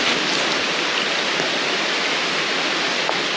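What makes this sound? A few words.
stream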